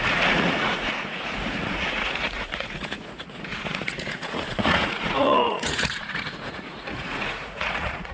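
Skis hissing and scraping over hard, crusty snow on a descent through trees, with wind noise on the microphone. Near the middle comes a short wavering vocal sound, the loudest moment, followed at once by a sharp brushing burst.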